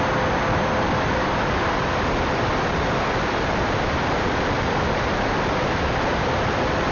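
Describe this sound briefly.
E-flite Viper's 70 mm electric ducted fan running steadily in flight, heard from a camera mounted on the airframe: an even rush of fan and airflow with a thin steady whine running through it.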